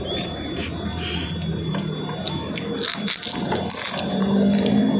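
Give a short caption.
Crisp crunching of fried krupuk crackers being bitten and chewed.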